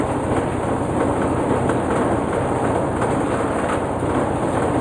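Coconut husk decorticator running steadily: an even, dense mechanical rattle over a low hum.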